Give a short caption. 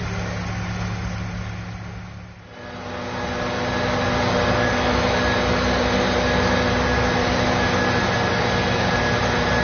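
Diesel engines of road-works machinery running with a steady hum.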